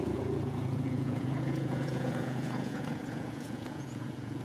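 Steady low drone of an engine running, easing off a little in the second half. A few faint crinkles of a plastic snack bag being handled.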